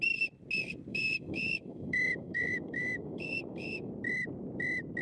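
Acrylic teal/pintail duck whistle blown in a string of short whistled pips, rolled with the throat to imitate a drake pintail's call. There are roughly two or three notes a second, switching between a higher and a lower pitch, over steady wind noise on the microphone.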